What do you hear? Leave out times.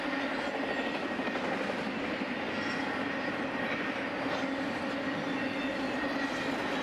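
Cars of an intermodal freight train rolling steadily past: continuous running noise of steel wheels on the rail with a constant low hum.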